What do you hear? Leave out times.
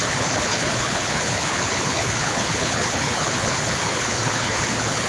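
Steady rushing of a flash-flood surge: muddy floodwater pouring down a waterfall river in spate.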